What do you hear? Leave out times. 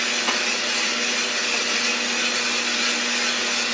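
Iroster 600 coffee roaster running steadily.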